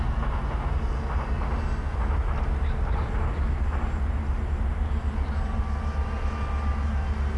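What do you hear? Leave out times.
Steady wind noise on the microphone, with the faint whine of a small RC flying wing's electric motor and propeller flying high overhead.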